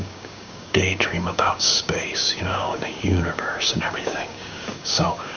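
A man whispering in short phrases with brief pauses between them, his words too soft to make out, with hissing 's' sounds standing out.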